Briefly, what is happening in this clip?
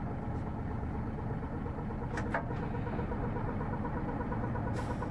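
On-board running sound of a Hino Blue Ribbon City hybrid city bus: engine, drivetrain and road noise running steadily.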